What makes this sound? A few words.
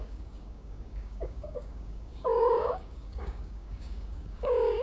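cat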